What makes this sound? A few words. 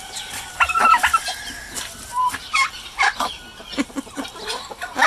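turkey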